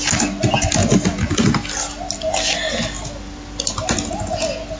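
Computer keyboard typing: a quick run of keystrokes for about two seconds, then a few scattered key presses.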